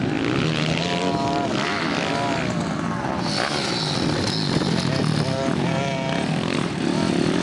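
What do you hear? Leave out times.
Bucci F15 motocross bike's engine ridden hard, revving up and backing off again and again, its pitch rising and falling with each throttle change.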